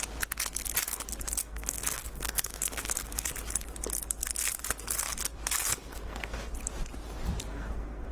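Plastic wrapper of a Snickers bar crinkling and tearing as it is torn open by hand, a dense run of crackles that thins out about six seconds in.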